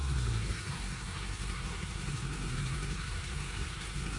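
Off-road pickup truck's engine dropping off from a rev in the first second, then idling steadily.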